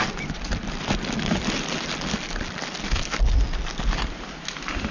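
Plastic zip-lock bag crinkling as it is handled, with scattered small clicks and a low thump about three and a half seconds in.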